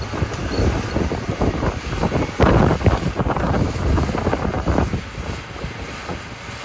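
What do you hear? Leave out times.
Heavy machinery working gravel: a dump truck unloading its load and a small crawler bulldozer's diesel engine running as it pushes and spreads the gravel, swelling louder several times, with wind on the microphone.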